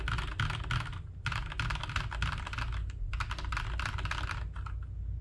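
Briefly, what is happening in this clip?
Fast, continuous typing on a Keychron V10 mechanical keyboard with a steel plate, fitted with Homoo Sea Salt Lemon switches: a dense run of key clicks with a few brief pauses.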